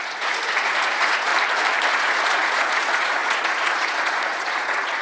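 An audience applauding, starting just after the close of a talk and tailing off near the end.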